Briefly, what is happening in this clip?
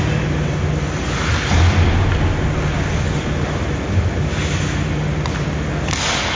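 Ice hockey play heard from rinkside: skate blades scraping the ice and sticks and puck clattering over a steady low hum.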